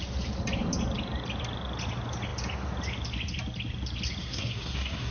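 Birds chirping in repeated rapid trills, over the steady low rush of a waterfall.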